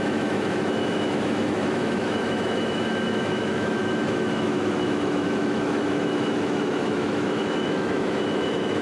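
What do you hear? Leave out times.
Krone Big X V12 forage harvester's 750 hp Mercedes V12 engine running under full load while it chops corn and blows the silage into a truck. A loud, steady drone with a high, even whine over it.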